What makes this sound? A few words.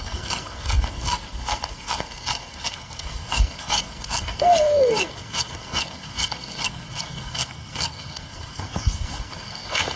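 knife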